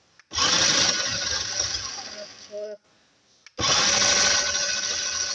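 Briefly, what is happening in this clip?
Small electric motor of a toy LEGO car whirring in four separate runs.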